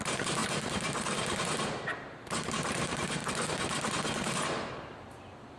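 Teardrop speed bag punched in a fast rolling rhythm, rattling off its rebound board. It comes in two runs of about two seconds each, with a short break between.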